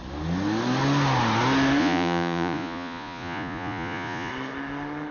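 2007 Porsche sports car accelerating hard away, its engine note climbing in pitch and dropping back twice at gear changes. The sound cuts off suddenly near the end.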